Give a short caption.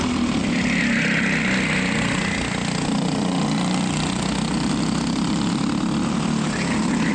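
Racing kart engine running hard on track, its pitch rising and falling with the throttle through the corners.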